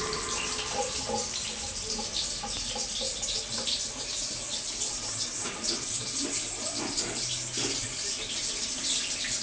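Water running steadily from a newly fitted basin tap and splashing into the sink.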